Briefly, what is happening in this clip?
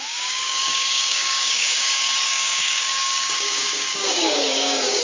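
Electric angle grinder with a cut-off disc cutting into the steel top of a gas stove: a high motor whine with a hiss from the cut, sagging in pitch each time the disc bites into the metal.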